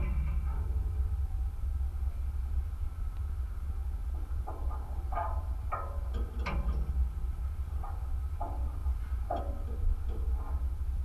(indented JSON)
{
  "title": "Ąžuolija, Lithuania, metalic stairs in abandoned watertower",
  "date": "2018-09-01 15:20:00",
  "description": "abandoned watertower not so far from railway station. contact microphones on the metalic stairways inside the tower",
  "latitude": "55.45",
  "longitude": "25.57",
  "altitude": "136",
  "timezone": "GMT+1"
}